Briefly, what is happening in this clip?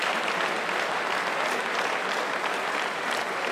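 Large crowd applauding, many hands clapping steadily.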